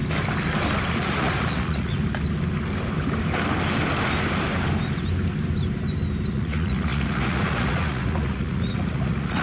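Steady low rumble of a passing naval oil tanker's engines. Water washes in and out every few seconds, small birds chirp repeatedly, and there are two sharp clicks, about three and a half seconds in and near the end.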